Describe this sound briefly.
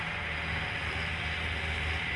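ALLTRACK tracked carrier's engine running steadily as it crawls over snowy ground, with track noise.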